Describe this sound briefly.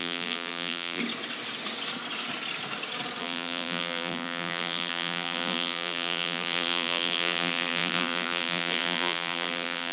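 HO scale model train of Metra bi-level cars running around the layout with a steady high-pitched squeal and squeaking, which the owner traces to one particular car.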